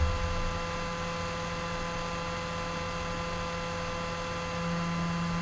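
3D printer printhead cooling fan running with a steady hum and whine. About five seconds in, the low hum gets louder as the nozzle comes down to touch the bed: the lower, louder buzz that marks Z = 0.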